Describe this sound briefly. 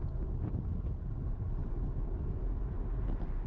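Steady wind rumble on the microphone of a camera moving along with a bicycle through traffic, with a few brief clicks.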